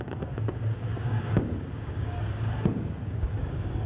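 Aerial firework shells bursting: a quick crackle of small reports at the start, then three loud bangs about a second and a quarter apart.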